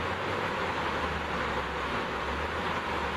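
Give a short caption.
Diesel engine of an underground mine loader running. Its low engine note steps up and down as it drives, over a steady, loud mechanical rush.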